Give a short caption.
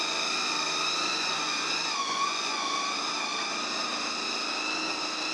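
Terex TA30 articulated dump truck driving past with a loud high-pitched whine over its engine.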